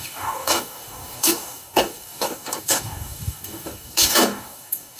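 Metal spatula scraping and knocking against a metal wok while stirring chopped pork and liver, a run of irregular clanks about every half second.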